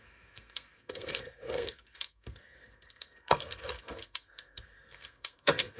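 Rubber brayer rolled back and forth over crumpled brown packaging paper: the stiff paper crackles and rustles in uneven bursts with sharp little clicks, each pass of the roller loudest.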